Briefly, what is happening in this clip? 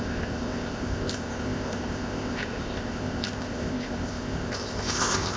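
A person chewing food with the mouth closed, with sporadic wet mouth clicks, over a steady low hum.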